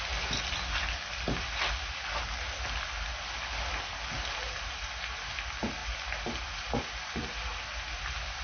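Sliced onions frying in oil in a pan: a steady sizzling hiss, with occasional scrapes and taps from a wooden spoon stirring them.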